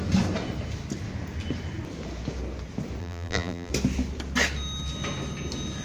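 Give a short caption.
Footsteps and a string of knocks and clicks as someone walks between Otis Genesis lifts and the lift's sliding doors move, over a low steady hum.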